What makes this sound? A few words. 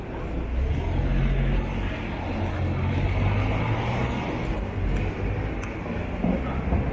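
vehicle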